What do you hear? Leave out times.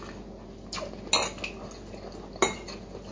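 A metal fork clinking and scraping against a ceramic bowl as noodles are stirred and lifted, with a few sharp clinks.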